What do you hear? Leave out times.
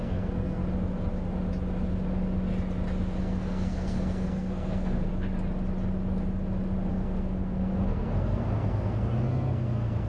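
Volvo B9TL double-decker bus under way, heard from inside: the engine running with the hoover-like whine of its cooling fan.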